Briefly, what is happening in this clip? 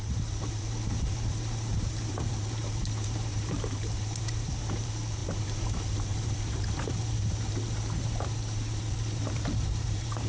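Steady low hum of a boat's motor running, with scattered small knocks and taps on the boat.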